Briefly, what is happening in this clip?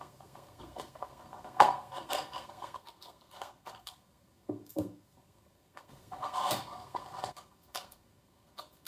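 A small cardboard box and its wrapping being handled and opened by hand: irregular crinkling, scraping and light clicks in short bursts.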